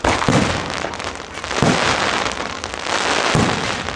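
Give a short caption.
Aerial firework shells bursting in a fireworks show: sharp booms one after another, with long stretches of dense crackling in between.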